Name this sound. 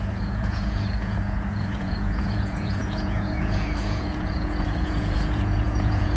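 power plant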